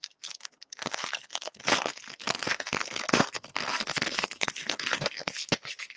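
Foil wrapper of a Bowman baseball card pack being torn open and crinkled by hand. It starts as a few scattered crackles, turns into a dense crackling rustle about a second in, and dies away shortly before the end.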